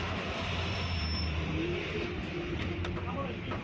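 SUV tailgate closing, with a sharp click about three seconds in as it latches, over a steady low rumble.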